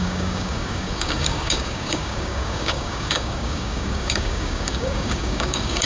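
Metal wrench clicking against a car battery's terminal clamp as the clamp is tightened: about ten sharp, irregular clicks.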